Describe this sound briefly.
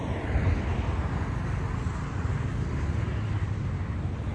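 Road traffic.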